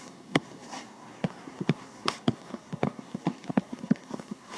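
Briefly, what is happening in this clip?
Irregular run of sharp clicks and taps from a stylus writing on a tablet screen.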